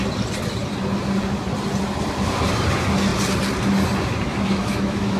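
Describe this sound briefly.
Freight train of tank cars rolling past: a steady rumble of steel wheels on the rails with a low hum, clacking over the rail joints, and a few brief wheel squeals.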